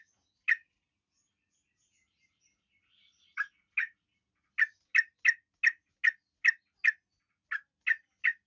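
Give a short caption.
Yellow-vented bulbul giving its basic call.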